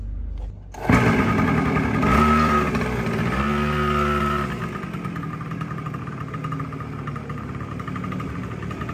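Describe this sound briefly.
Restored Honda NSR50's two-stroke engine being started.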